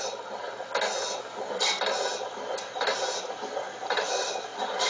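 1896 T. Melvin & Sons town gas engine of about 2 horsepower, running slowly with a regular beat of one short, sharp stroke about every second.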